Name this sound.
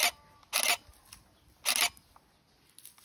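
camera shutter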